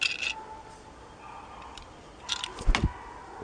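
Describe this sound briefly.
Light clicks and rattles of a die-cast metal toy car being handled in the fingers.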